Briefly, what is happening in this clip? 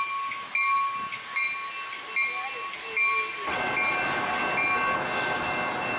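Metra bilevel commuter train pulling out of a station.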